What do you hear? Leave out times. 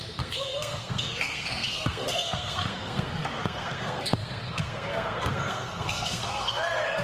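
Live gym game sound: a basketball bouncing on a hardwood court again and again over indistinct voices of players and spectators, all echoing in a large hall.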